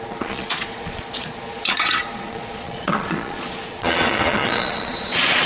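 Metal parts of a tube loading machine clinking and tapping as they are handled, then two loud hissing bursts about a second and a half apart, each fading over about a second.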